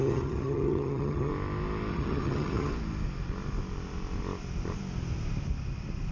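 Suzuki Raider 150 Fi's single-cylinder four-stroke engine running at steady cruising revs, heard over heavy wind buffeting and road noise on a helmet microphone. The engine note eases down and sinks under the wind about three seconds in.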